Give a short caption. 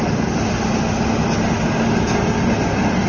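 John Deere W50 combine harvester running while it cuts and threshes a soybean crop.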